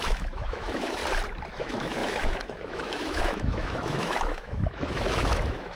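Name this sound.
water splashing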